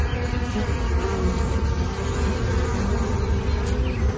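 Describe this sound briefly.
Honeybees buzzing at a hive entrance: a steady, layered hum of many bees flying in and out.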